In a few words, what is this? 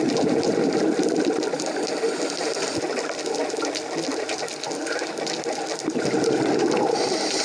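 scuba bubbles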